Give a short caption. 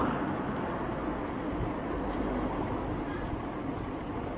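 Steady rush of wind and road noise from an electric bike riding along a street.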